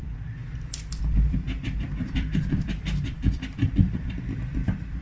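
A scratch card's coating being scraped off with a small hand-held scraper: an irregular run of short scratching strokes.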